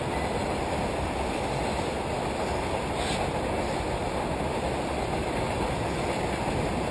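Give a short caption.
Steady wind buffeting on the microphone: a dense, even low rumble with no engine or motor tone in it, and a faint click or two.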